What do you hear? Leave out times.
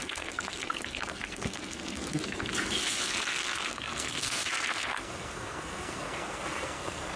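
Potato fries deep-frying in a large kadai of hot oil.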